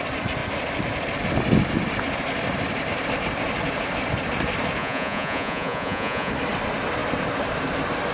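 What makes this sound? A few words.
truck engine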